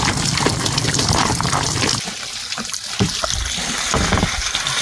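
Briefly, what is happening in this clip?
Water trickling steadily from a bamboo pipe into a plastic basin, with the slosh and splash of clothes being scrubbed by hand in soapy water.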